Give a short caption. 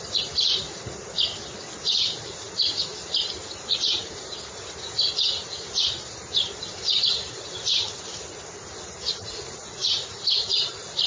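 A sparrow chirping.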